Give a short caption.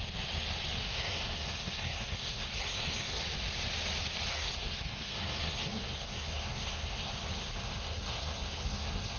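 Canal lock filling: water from the open gate paddles gushing and churning into the lock chamber as a loud, steady rush.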